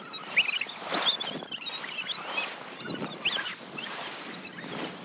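Sea waves washing in and water splashing in the shallows, in repeated surges, with many short high-pitched squeaks and chirps over them.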